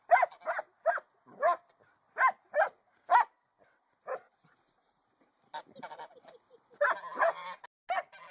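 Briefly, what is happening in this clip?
White domestic goose honking repeatedly in short, loud calls.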